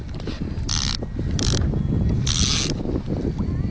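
Line running off a conventional saltwater reel in three short bursts, over a steady rumble of wind on the microphone.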